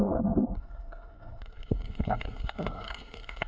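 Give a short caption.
Muffled underwater water noise as a spearfisher swims: a low rushing and gurgling with many small clicks and knocks.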